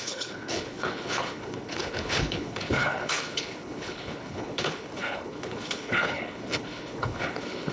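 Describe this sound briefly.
Scattered clicks and knocks of hands working a one-handed bar clamp against wooden kitchen cabinet face frames, coming at uneven intervals.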